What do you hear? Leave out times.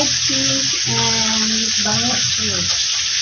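Small tamban sardines frying in hot oil in a wok.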